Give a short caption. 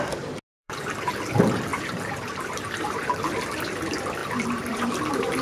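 Water trickling and dripping from a bamboo pipe into the stone basin of a shrine's purification fountain, a steady patter of many small drops.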